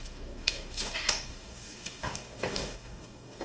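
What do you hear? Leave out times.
Hands handling small tools and a phone circuit board on a cardboard box: scattered light clicks, taps and rustles.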